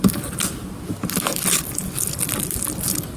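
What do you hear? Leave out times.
Blue foam-bead slime (floam) being kneaded and squeezed by hand, giving a dense, irregular crunching and crackling as the beads and sticky slime are pressed and pulled apart.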